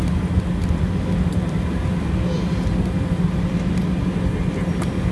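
Cabin noise inside an Embraer 190 jet airliner taxiing: a steady low rumble with a constant hum from the engines and cabin systems.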